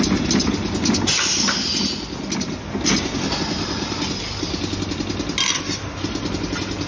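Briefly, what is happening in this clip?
PVC patch-making machinery running: a steady, rapidly pulsing mechanical drone with scattered clicks and clacks.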